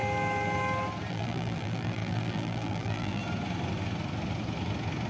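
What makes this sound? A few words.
train horn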